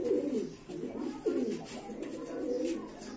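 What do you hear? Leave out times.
Domestic pigeons cooing: low, rolling calls repeating with only short breaks.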